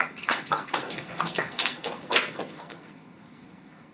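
A quick run of irregular taps and knocks, about a dozen in under three seconds, that fades off before the end.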